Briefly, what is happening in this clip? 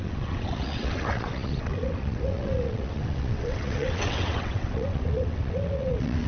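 Beach ambience: a steady low rumble of wind and surf.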